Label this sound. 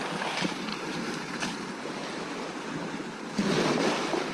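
ocean waves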